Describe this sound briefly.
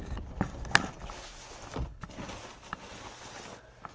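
Plastic-backed disposable floor pads (puppy training pads) rustling and crinkling as they are picked up, shaken out and laid down, in irregular bursts with a few dull thumps.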